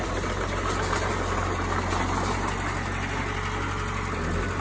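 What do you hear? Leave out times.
Diesel engine of a bulldozer running steadily.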